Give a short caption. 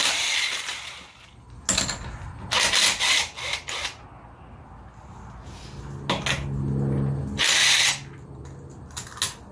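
Cordless electric impact wrench with a 21 mm socket hammering lug nuts loose on a car's front wheel, in about a dozen short bursts with pauses between.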